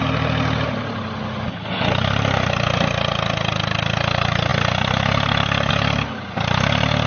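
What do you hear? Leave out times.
Tractor engine running steadily.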